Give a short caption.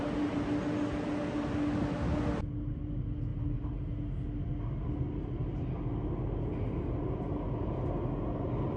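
Rotterdam metro train arriving at an underground station platform: a steady rumble with a constant hum.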